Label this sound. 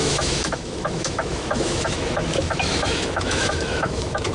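indicator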